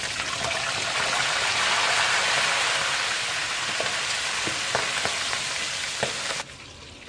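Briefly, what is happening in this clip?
Pork leg for crispy pata deep-frying in hot oil: steady sizzling with crackles and a few sharper clicks.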